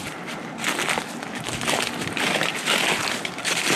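Footsteps crunching through dry leaf litter, an irregular run of crackles and rustles.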